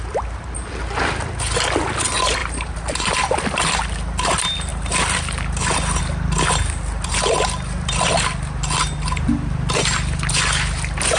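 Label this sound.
water splashing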